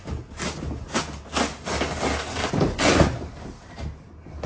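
Large cardboard box being opened by hand: several sharp knocks on the cardboard, then a longer rasping, tearing noise about two seconds in as the top is pulled open.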